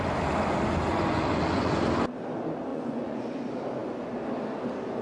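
Road traffic: a steady rumble and hiss of passing cars. It cuts off abruptly about two seconds in, giving way to a quieter, even hiss of indoor room noise.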